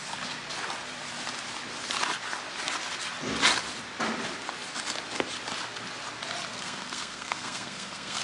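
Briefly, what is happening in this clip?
Newspaper wrapping being unrolled and pulled off a plant by hand: irregular crinkling and rustling of paper.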